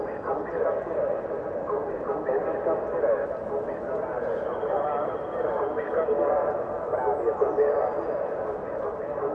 Kimského Zahrada, Praha - Siren test in Prague
Each first Wednesday of the month, at 12h00, they do a siren test in the whole city of Prague.
Recorded here from a parc, on a hill, in Prague 5.
Recorded by a MS Setup CCM41 + CCM8 Schoeps
On a Sound Devices Mixpre6
GPS: 50.077172,14.404637
Recorded during a residency at Agosto Foundation